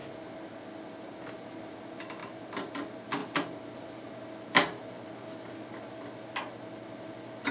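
Screwdriver tightening motherboard mounting screws into the metal standoffs of a PC case: scattered small clicks and taps of the tool and screws on metal, the sharpest about four and a half seconds in, over a steady faint hum.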